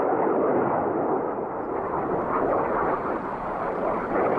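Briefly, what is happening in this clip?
Northrop F-5E Tiger II jets flying past, their twin afterburning J85 turbojets giving loud, rough, crackling jet noise.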